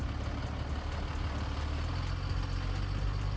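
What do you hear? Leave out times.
Dodge 2500 pickup's engine running at low revs as the truck crawls slowly over boulders.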